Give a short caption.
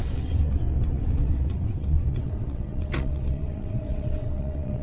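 Car cabin noise while driving: a steady low road rumble.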